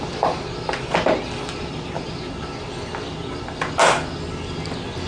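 Scattered light clicks and knocks from handling a chainsaw and its controls, with one louder, sharp knock about three and a half seconds in.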